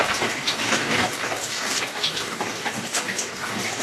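Shower water spraying and splashing on a person's body and the tiled floor, a steady hiss with irregular sharp splashes.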